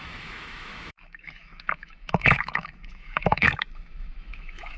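Small sea waves sloshing and splashing against a camera held at the water's surface, in sudden irregular splashes. The first second is a steady hiss of wind and surf, which cuts off abruptly.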